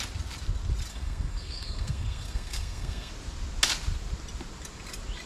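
Machete cutting and snapping sticks off a small tree: a run of sharp cracks and snaps, the loudest about three and a half seconds in.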